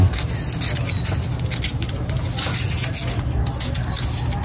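Spark plug being scrubbed clean by hand: a run of quick, irregular scraping strokes, with a short low hum right at the start.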